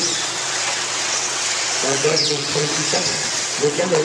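Steady hiss of 1/8-scale electric RC off-road buggies running on an indoor dirt track, with a brief high falling whine a little past halfway. Voices talk over it in the second half.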